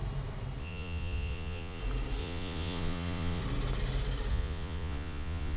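Steady low background rumble with a fainter even hiss above it.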